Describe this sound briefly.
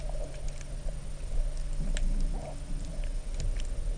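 Underwater recording beneath a boat's hull.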